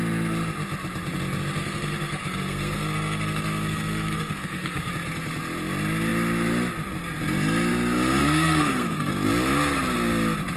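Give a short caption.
Yamaha snowmobile engine running under way, its note rising and falling as the throttle is opened and eased.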